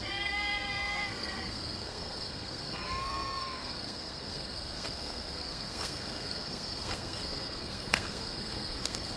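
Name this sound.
sheep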